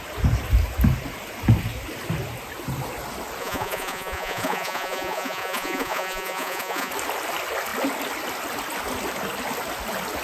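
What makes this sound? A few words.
stream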